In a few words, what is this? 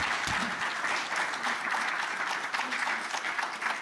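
applause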